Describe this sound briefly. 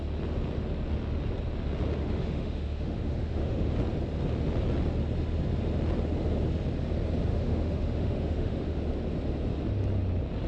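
2011 Polaris Sportsman 850 ATV's twin-cylinder engine running steadily while riding.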